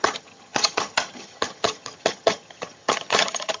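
Dried, salt-crusted vegetable bouillon paste on parchment paper crackling and crunching under pressing fingers, in irregular crisp clicks with a denser bunch near the end. The crisp break is the sign that the layer has dried out.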